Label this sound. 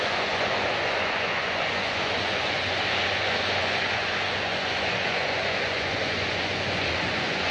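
airliner engine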